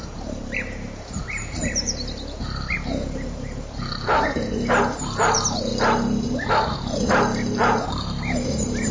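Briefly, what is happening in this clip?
Birds calling: short high chirps recur throughout.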